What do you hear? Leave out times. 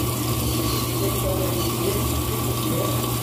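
Electrolux 6 kg top-loading washing machine filling: tap water runs in under strong pressure through the dispenser into the tub, a steady rushing of water over a constant low hum.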